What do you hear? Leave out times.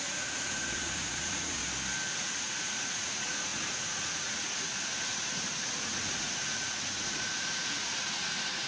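Steady din of running sawmill machinery, with a constant high whine over a hissing noise.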